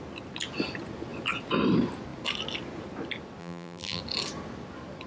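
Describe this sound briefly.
Crab shell cracking and snapping as fingers break open a crab leg to pick out the meat.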